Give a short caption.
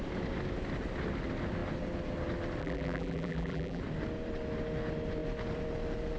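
Sport bike engine running at a steady road speed, with wind rush over the microphone.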